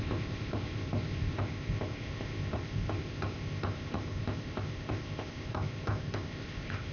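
Crayon tapped and stroked in quick short strokes on paper against a whiteboard: a run of faint ticks and scratches, a few a second, over a low steady hum.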